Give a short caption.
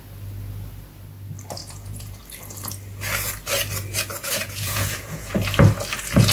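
A wire whisk stirs cornstarch and water into a batter in a plastic bowl.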